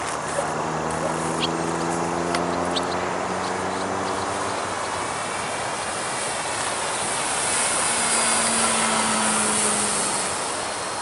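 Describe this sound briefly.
Radio-controlled P-51 Mustang model plane flying high overhead.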